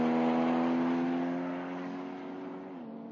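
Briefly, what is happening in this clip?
Porsche Boxster GTS 3.4-litre flat-six engine driven hard on a track, its pitch climbing under full throttle and dropping as it lifts off, several times over.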